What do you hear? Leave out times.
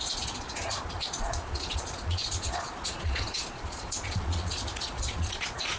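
Steps crunching through deep snow.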